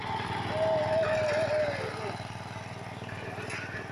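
A small engine running steadily, its firing heard as an even, rapid pulse. A wavering high tone sounds over it for about a second in the first half.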